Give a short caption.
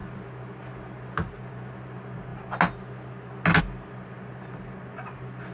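Steel knife and wooden handle scales handled on a workbench: about eight sharp knocks and clinks at uneven intervals.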